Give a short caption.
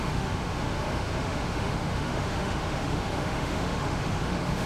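Cabin sound of a Mercedes-Benz O405G articulated bus under way: the diesel engine drones low while the ZF Ecomat 4HP590 automatic gearbox whines loudly, its pitch rising and falling with road speed.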